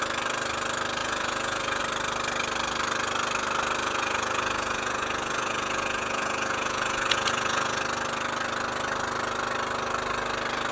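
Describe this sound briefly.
Engine of a motorised outrigger boat (bangka) running steadily at a constant speed while the boat is under way.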